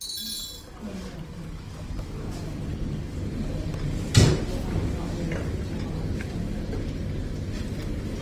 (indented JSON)
{
  "title": "vitezna street patisserie",
  "date": "2010-11-27 13:32:00",
  "description": "Old patisserie na ÚjezdÄ›, almost the only shop at Malá Strana district, which reminds the past times.",
  "latitude": "50.08",
  "longitude": "14.41",
  "altitude": "204",
  "timezone": "Europe/Prague"
}